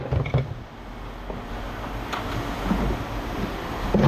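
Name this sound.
metal clanks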